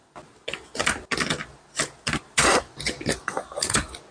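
Hard plastic toy-gun parts clicking and knocking irregularly as they are handled and screwed together with a small screwdriver. The loudest knock comes about two and a half seconds in.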